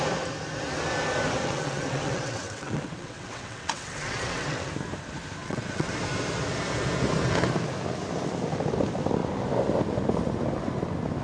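Chevrolet Silverado pickup truck running while snow is brushed off it, then being driven through deep snow, a steady rough noise that rises and falls. A single sharp knock comes near the end.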